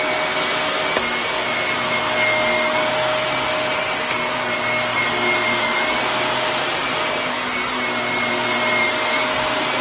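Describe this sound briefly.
Shark Navigator upright vacuum cleaner running on carpet: a steady motor rush with a high whine, swelling and easing slightly as it is pushed back and forth.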